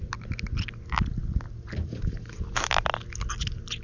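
Close handling of a freshly caught northern puffer and fishing line while unhooking it: irregular crunching clicks, with a short rasping buzz about three seconds in.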